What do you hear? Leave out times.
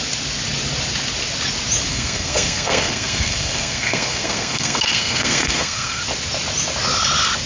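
Dry leaf litter and twigs rustling and crackling in scattered bursts as a pet mongoose forages and scurries over the ground into undergrowth.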